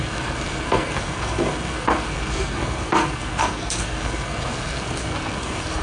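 Fork and utensil clicking and scraping on a plastic cutting board while shredding boiled chicken, with four sharp clicks spread through the first two-thirds. Under it runs a steady hiss from the pot of squash boiling on the burner.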